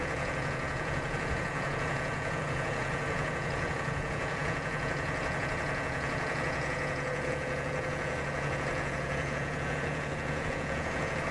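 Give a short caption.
Scania DS9 8.5-litre six-cylinder turbo diesel of a Scania K92CR coach heard from inside the passenger cabin, running steadily on the road.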